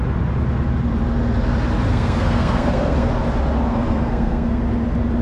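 Steady low rumble of heavy trucks' diesel engines and traffic, with a steady hum coming in about half a second in and a swell of road noise from about one and a half to three and a half seconds in, as of a vehicle passing.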